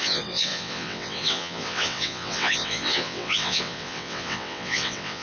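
Baby macaque squealing: a series of about seven short, very high-pitched cries, some sliding down in pitch.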